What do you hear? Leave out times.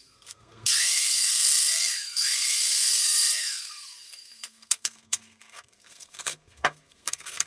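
Angle grinder with a thin cut-off disc cutting through a steel circular saw blade: the motor's whine sags in pitch each time the disc bites into the steel and climbs back as it eases off.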